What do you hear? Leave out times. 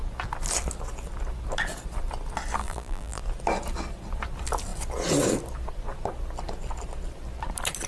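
Close-up eating sounds of spicy cold noodles: scattered slurps, bites and chewing, with chopsticks clicking against a stainless steel bowl, over a steady low hum.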